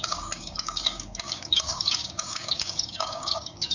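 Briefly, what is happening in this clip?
Milk and ghee poured into a steel cooking pot.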